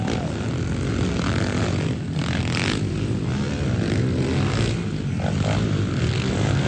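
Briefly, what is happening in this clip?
Several pit bikes racing around a dirt track, their small engines revving up and falling back over and over, overlapping as they pass.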